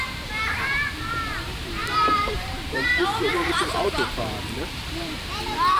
cologne, römerpark, playground
soundmap nrw: social ambiences/ listen to the people in & outdoor topographic field recordings
4 August 2009, ~16:00